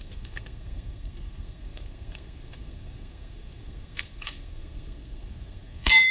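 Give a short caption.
Rifle shots at steel targets.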